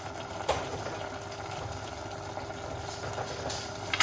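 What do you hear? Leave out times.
Stir-fry vegetables sizzling and bubbling in a stainless steel saucepan.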